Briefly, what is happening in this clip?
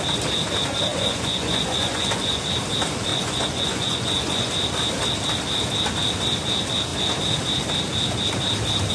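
A cricket chirping steadily: an unbroken run of evenly spaced, high-pitched pulses over a faint hiss.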